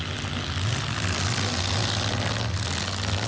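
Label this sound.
truck engine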